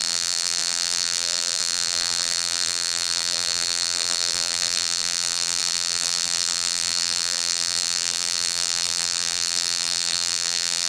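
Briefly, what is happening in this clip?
Steam escaping from the 1901-built steam locomotive 3265: a loud, steady hiss that does not change.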